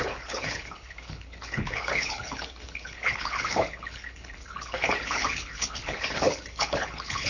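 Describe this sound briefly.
Water splashing and dripping in a bathtub as a puppy is rinsed off, in irregular splashes.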